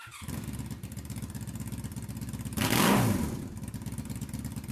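Motorcycle engine starting up and running with an even low pulse, with one brief rev that swells and falls away about three seconds in.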